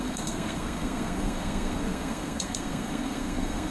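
Computer mouse clicking twice, each time a quick pair of sharp clicks, over a steady low hum of room tone.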